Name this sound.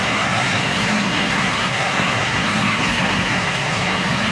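tractor engine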